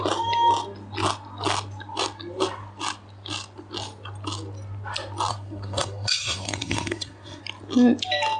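Close-up eating sounds of a person chewing prawns and lettuce: wet smacking and crunching, about two to three chews a second. About six seconds in comes one sharp, briefly ringing clink.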